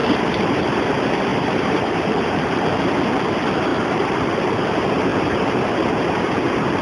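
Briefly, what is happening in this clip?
Steady hiss of marinated chicken pieces sizzling over glowing charcoal on a wire-mesh grill.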